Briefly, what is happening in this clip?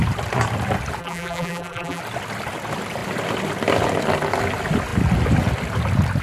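A small spring trickling over stones.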